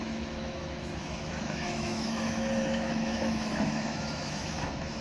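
Diesel engine of a Doosan DX140 wheeled excavator running steadily under load as it digs and swings a bucket of soil over a dump truck, getting a little louder in the middle.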